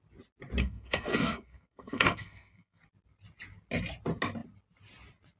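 Cloth rustling and rubbing in a string of short scrapes, with thread being pulled through fabric, as a suit piece is handled during hand-sewing with a needle.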